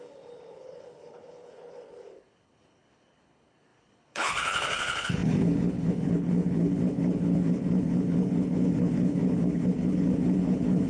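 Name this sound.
motorcycle engine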